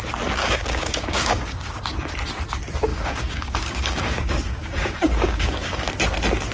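Newborn Pungsan puppies nursing from their mother: faint suckling clicks with a few short, soft squeaks.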